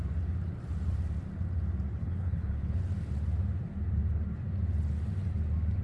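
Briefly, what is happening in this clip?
Distant freight train of tank cars rumbling low and steady across a long lake bridge, mixed with wind buffeting the microphone and a faint wash of small waves.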